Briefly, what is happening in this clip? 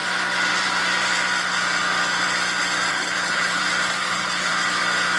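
A steady mechanical hum, even and unchanging throughout.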